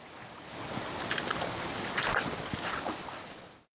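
Wading through a shallow, rocky stream in waders and wellington boots: a few splashing, sloshing steps through the water over its steady running, fading out near the end.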